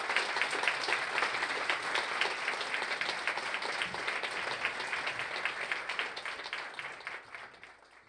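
Audience applauding, a dense patter of many hands that fades away over the last few seconds.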